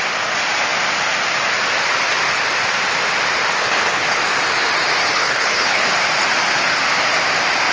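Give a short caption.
Steady, even rushing hiss of outdoor ambience, strongest in the high range, with a few faint clicks.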